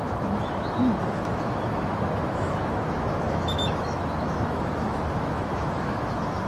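Steady rushing outdoor background noise at the lakeside, with a faint short high chirp a little under four seconds in.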